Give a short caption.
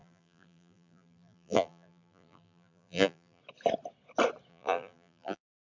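A dog barking.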